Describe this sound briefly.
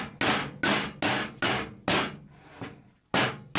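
Hammer tapping a clutch helix into the newly fitted bushing of a Polaris snowmobile's secondary clutch sheave.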